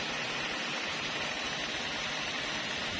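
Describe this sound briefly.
Homemade band sawmill running steadily without cutting, a constant, even machine noise with no change in pitch or level.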